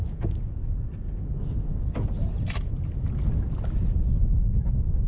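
Wind buffeting the microphone in a steady low rumble, with a few brief knocks.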